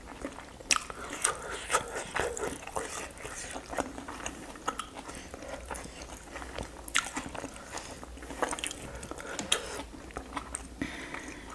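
Close-up eating sounds: chewing and lip smacking, with many short, irregular wet clicks.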